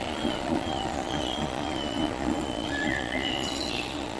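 Birds chirping in short, bending calls again and again, over a steady hiss and a faint steady low hum.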